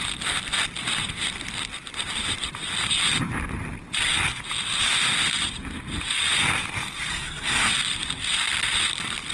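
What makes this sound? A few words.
kayak paddle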